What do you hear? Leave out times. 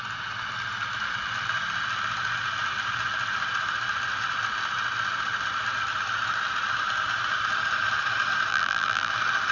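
Small 12 V electric motor running a homemade magnet crankshaft machine with a steady high whine over a low hum.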